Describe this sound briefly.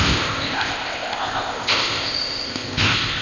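Basketballs bouncing on a hardwood gym floor.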